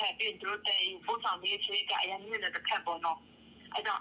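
Speech only: a person talking over a telephone line, with the thin, narrow sound of a phone call, pausing briefly near the end.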